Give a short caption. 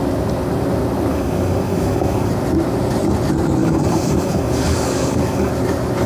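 Siamese cat pawing and scratching at an empty cardboard cigarette-tube box: scattered light taps and scrapes.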